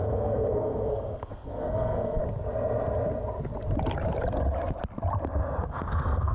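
Muffled underwater water noise from a swimmer's submerged camera, rushing and gurgling in waves every second or two. From about halfway on, short knocks and splashes join it as swimming strokes break the surface.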